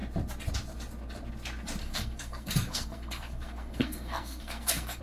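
Labrador puppies nursing from their mother and lapping gruel from a metal feeding dish: faint, irregular smacking, slurping and small clicks.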